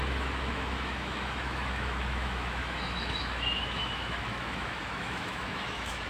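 Steady outdoor background rumble beside a railway line, with no train passing. Two brief high chirps come around the middle, and a short knock comes near the end.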